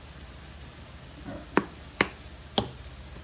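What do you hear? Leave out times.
Steady faint sizzle of vegetables frying in a pan.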